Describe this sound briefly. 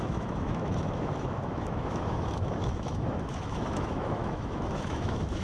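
Wind rushing over a helmet- or bar-mounted action camera's microphone, with knobby mountain-bike tyres rolling on a dirt trail during a fast downhill descent.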